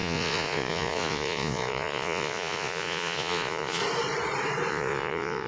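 Steady drone of a large ship's machinery mixed with wind on the open deck, with a steady hum running through it.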